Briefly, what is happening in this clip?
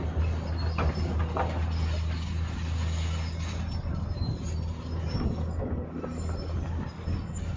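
Crawler bulldozer at work.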